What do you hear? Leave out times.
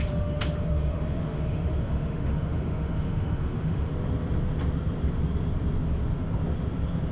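Forchbahn light-rail train running between stops, heard from the driver's cab: a steady low rumble of wheels on track and running gear.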